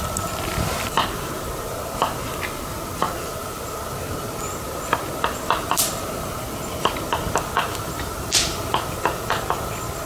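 Wood campfire crackling, with sharp irregular pops that come thicker in the second half.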